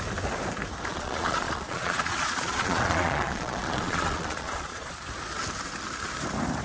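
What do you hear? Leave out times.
Wind rushing over the microphone together with the hiss and scrape of skis on packed snow, rising and falling in gusts with deep buffeting rumbles now and then.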